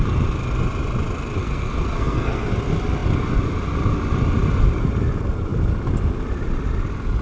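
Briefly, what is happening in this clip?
Harley-Davidson Pan America Special's 1252 cc 60-degree V-twin running steadily at cruising speed, a throaty engine note over a steady low rumble.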